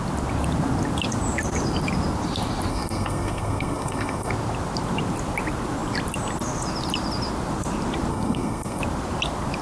Court-St.-Étienne, Belgique - The river Thyle
The river Thyle, a small quiet place into the forest.
Court-St.-Étienne, Belgium, 17 February 2016, 10:00